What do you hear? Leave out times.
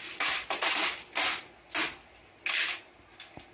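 Double Bell 058M M4 airsoft electric rifle firing single shots on semi-auto.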